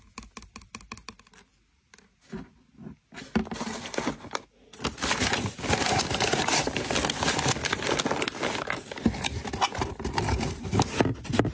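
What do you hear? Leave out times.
Scattered light taps and clicks as items are set into a cardboard box.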